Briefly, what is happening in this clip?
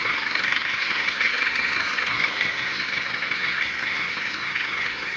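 Mitsubishi L300 dump pickup's engine running steadily at idle with a fast ticking clatter.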